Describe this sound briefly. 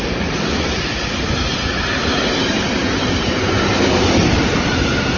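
A long freight train passes at speed. It is headed by two Siemens Vectron class 193 electric locomotives and made up of intermodal wagons carrying road semitrailers.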